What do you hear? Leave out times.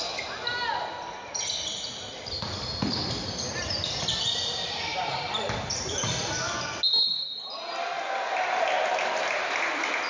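Basketball being dribbled and sneakers squeaking in short sharp squeals on a hardwood gym floor, with indistinct voices echoing around a large hall.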